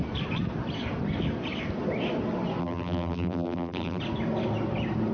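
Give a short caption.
Many small birds chirping and calling over a steady low rumble of traffic.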